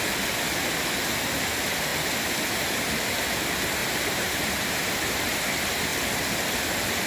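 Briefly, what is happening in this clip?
Shallow stream water rushing and splashing over rocks in a small riffle of white water, a steady unbroken sound.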